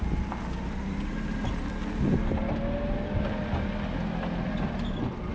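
Forklift engine running as the forklift drives over a dirt yard, a steady low hum with scattered clanks and rattles.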